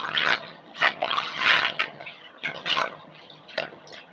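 Hands swishing and turning water spinach leaves in a colander of soaking water in a stainless-steel sink: irregular wet splashes and leaf rustling, about two a second.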